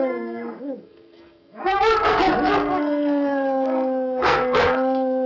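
German Shepherd howling: two long, drawn-out howls with a short break about a second in, the second one held steady and sinking a little near the end. Shorter, rougher yelping cries break in over the held notes.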